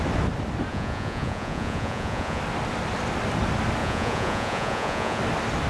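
Wind buffeting the microphone, a steady low rumble over the wash of river water.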